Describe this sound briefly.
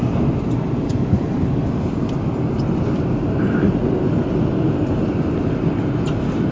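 R142 subway train rolling into a station and slowing to a stop, with a steady rumble and a few faint ticks.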